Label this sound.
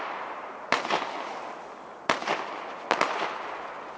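fireworks cake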